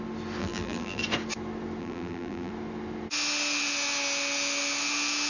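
A few light scratches and taps, then from about three seconds in a handheld rotary tool with a burnishing bit runs steadily against the edge of a 5 oz leather pocket, a steady whine with a bright hiss of the leather rubbing on the bit. It cuts off abruptly shortly before the end.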